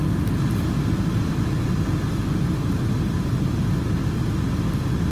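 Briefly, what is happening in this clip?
Steady low outdoor background rumble.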